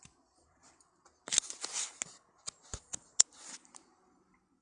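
Handling noise from the recording device's microphone as it is gripped and moved: a quiet stretch, then a cluster of sharp clicks and short rubbing scrapes from about one and a half seconds in to near four seconds.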